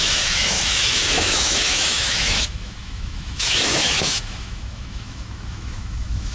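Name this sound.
spray gun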